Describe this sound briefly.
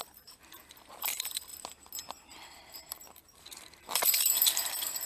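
Metal tags and harness clips on a dog jingling in uneven bursts as the dog moves.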